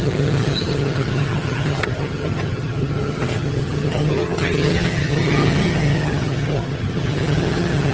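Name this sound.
motorcycle engine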